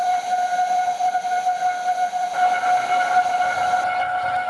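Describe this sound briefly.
Vacuum cooking apparatus running with a steady, high-pitched whistling whine and overtones.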